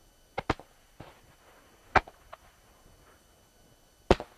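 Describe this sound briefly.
Aerial fireworks shells going off in sharp booms.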